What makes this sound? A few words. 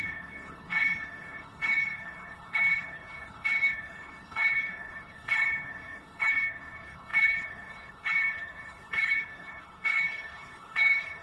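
crossing bell, train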